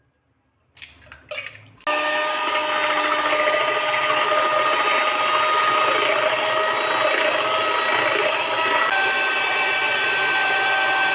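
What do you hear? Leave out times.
Electric hand mixer beating eggs in a steel bowl.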